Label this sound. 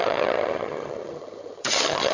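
rifle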